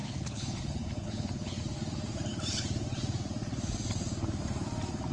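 A small engine running steadily at low speed, a continuous low rumble. A few brief high-pitched squeaks or chirps sound over it, about 2.5 and 4 seconds in.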